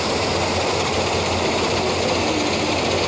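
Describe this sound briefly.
Bakhsish 930 combine harvester running while it cuts wheat: a steady machine noise with a low hum and a held tone, growing gradually louder as the combine comes closer.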